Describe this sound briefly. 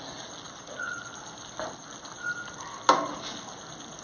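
Shrimp and bell peppers sizzling in a large metal pan over charcoal while a wooden spoon stirs them, scraping against the pan, with a few sharp knocks of the spoon on the pan's rim.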